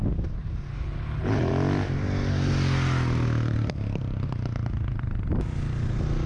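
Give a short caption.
Husqvarna 701 supermoto's big single-cylinder engine through a Wings exhaust, revving up hard several times as the rider accelerates for wheelie attempts. Wind buffets the microphone.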